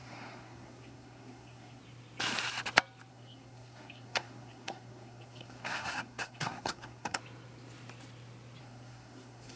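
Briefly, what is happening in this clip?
Indoor room sound with a steady low hum, broken by scattered sharp clicks and short rustles from handling the camera.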